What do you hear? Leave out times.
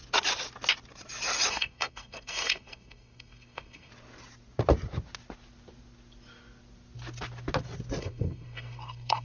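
A bamboo-sheathed katana being handled on a wooden workbench: scrapes and sharp clicks as the blade slides in and out of its bamboo scabbard, with a few wooden knocks.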